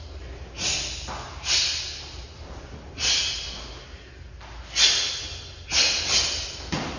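Sharp, hissing exhalations forced out with the techniques of a karate form: about seven short breaths, three of them close together near the end.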